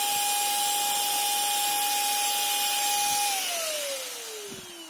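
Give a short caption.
Electric paint spray gun's turbine blower (450 W, 22,000 rpm no-load) running with no paint, giving a loud, steady rush of air and a high whine.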